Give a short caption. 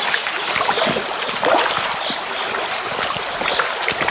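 Small taiga river flowing, a steady even rush of water.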